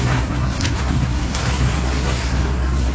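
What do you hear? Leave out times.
A motorboat's engine running steadily.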